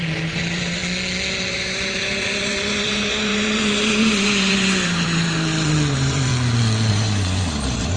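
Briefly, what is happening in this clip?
Turbocharged diesel pickup truck pulling a weight-transfer sled. The engine holds steady revs.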